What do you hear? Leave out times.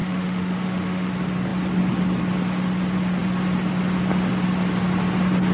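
A steady hiss-like rushing noise over a low, steady hum, growing gradually louder.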